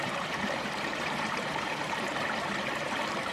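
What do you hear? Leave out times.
Small rocky mountain brook babbling over stones and spilling down a little cascade: a steady, even rush of water with tiny splashes now and then.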